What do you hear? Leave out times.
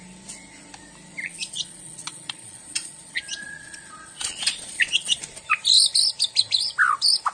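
White-rumped shama singing: a few scattered whistled and chirped notes.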